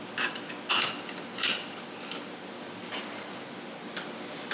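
Hard plastic clicks and taps as vacuum attachments are slid onto a plastic tool caddy on a canister vacuum's wand. There are three clear clicks in the first two seconds, the middle one loudest, then a few fainter taps.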